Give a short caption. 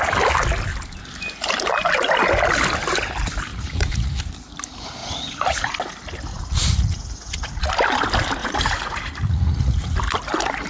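A stand-up paddleboard paddle dipping and pulling through river water.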